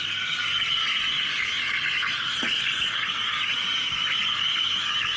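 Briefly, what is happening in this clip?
Gaggia Classic Pro's steam wand steaming milk in a stainless steel pitcher, frothing it: a steady hiss with a high whine running through it.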